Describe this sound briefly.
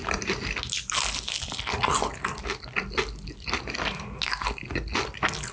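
Biting and chewing crispy Kyochon Honey Combo fried chicken: many quick, irregular crunches of the fried crust with wet chewing between them.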